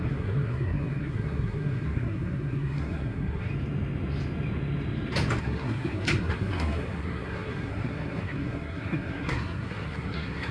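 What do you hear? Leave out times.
Interior running noise of an Alstom Citadis tram: a steady low rumble of wheels and traction with a faint whine and scattered clicks and rattles.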